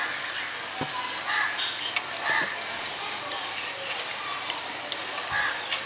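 Gujiyas deep-frying in hot ghee: a steady sizzle with scattered small pops and clicks as a wire skimmer turns them in the pan.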